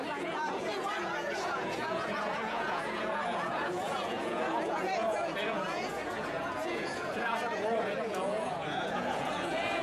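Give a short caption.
Crowd chatter: many people talking over each other at once, at a steady level.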